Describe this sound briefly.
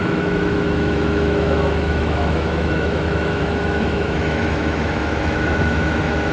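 Wood sawdust machine running with a steady mechanical hum from its motor and cutter.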